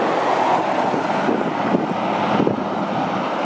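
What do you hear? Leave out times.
Road train's diesel prime mover pulling a loaded B-double through a turn.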